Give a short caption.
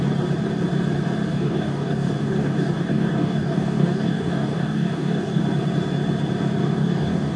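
Steady low machine hum, like a running motor, with a faint thin high tone above it; it stays the same throughout.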